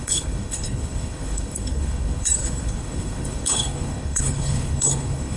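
A metal fork clinking against a ceramic plate while it lifts and tosses noodles: about five short, sharp clinks, the loudest about two seconds in.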